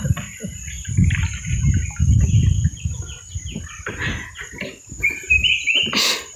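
Birds chirping and calling from the riverside forest over a steady high insect drone, with one sharper, louder sound near the end. Uneven low rumbling from wind and handling on the phone's microphone runs underneath.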